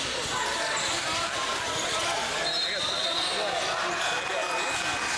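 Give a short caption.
Basketball being dribbled on a hardwood gym court, with short sneaker squeaks and players and spectators calling out over a steady background of voices in the hall.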